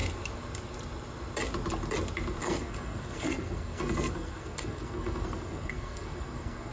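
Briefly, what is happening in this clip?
A spoon stirring thick brown sugar and coconut milk syrup in a metal pot.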